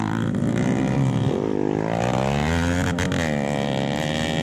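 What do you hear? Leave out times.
Trail motorcycle engines running close by.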